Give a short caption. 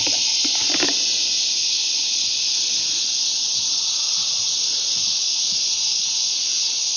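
Steady high-pitched drone of an evening insect chorus.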